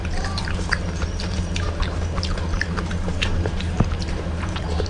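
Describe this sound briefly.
A person chewing and eating food, with many small irregular clicks and crunches, over a steady low hum.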